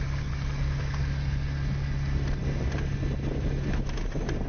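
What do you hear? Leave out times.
Vehicle engine running steadily with tyre and road noise from driving on a dirt road, heard from inside the cab.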